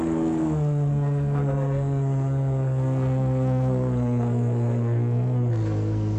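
Jet ski engine running hard at speed, loud and steady; its pitch steps down about a second in, sinks slowly, then drops again near the end as the throttle eases.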